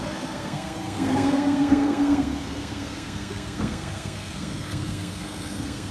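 Electro-hydraulic CNC press brake running with a steady machine hum. About half a second in, a louder whine rises for about a second and a half, then drops back to the hum.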